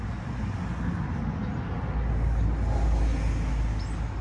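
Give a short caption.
Low rumble of a passing vehicle with a bird chirping a string of short falling notes.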